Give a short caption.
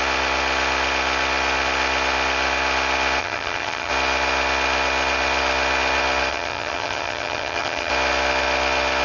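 AUTOOMMO cordless tire inflator's small electric compressor running steadily under load, pumping up a flat motorcycle front tire.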